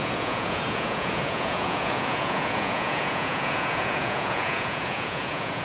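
Twin-engine jet airliner on the runway: the steady rushing noise of its engines, without break.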